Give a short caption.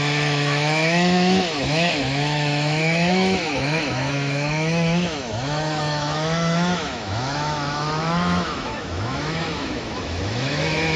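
Two-stroke chainsaw cutting a log.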